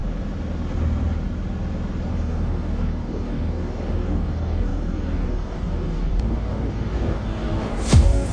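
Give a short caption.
Diesel engine of a loader running steadily, heard from the machine.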